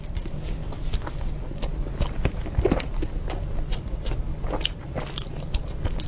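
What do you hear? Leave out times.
Close-miked eating sounds: a person biting into and chewing a soft bread loaf with an egg crust, with many small sharp mouth clicks. A steady low hum runs underneath.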